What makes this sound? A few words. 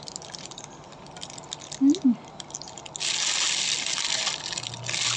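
plastic bag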